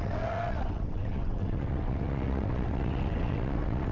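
Propeller aircraft engine running loud and steady, heard from inside the cabin of a small plane on the runway. A short higher wavering tone sounds over it about half a second in.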